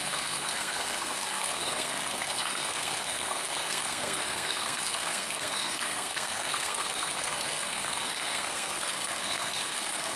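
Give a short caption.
Steady rushing hiss of airflow and engine noise inside the cabin of a Boeing 777-200 airliner in flight, with a thin high whine running through it.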